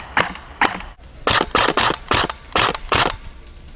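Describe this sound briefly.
Airsoft rifle firing single shots in quick succession.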